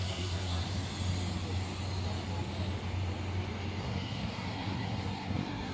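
First Great Western passenger train passing close by, giving a steady low drone with the rumble of its wheels on the track.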